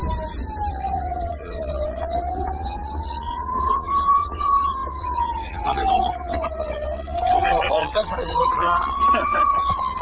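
Police siren wailing, its pitch rising and falling slowly, about once every five seconds, heard inside a moving vehicle's cabin over a steady low rumble.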